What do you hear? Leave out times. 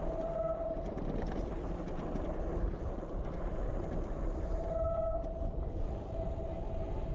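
E-bike ridden along a dirt track: steady rumble of wind on the handlebar microphone and tyres rolling on the dirt.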